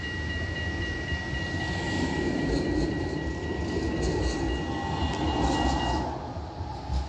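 A low-floor electric tram rolls past close by on grassed track. Its rolling noise swells as it passes and carries a series of wheel clicks. A steady high wheel squeal stops about two-thirds of the way through, and a couple of low thumps come near the end.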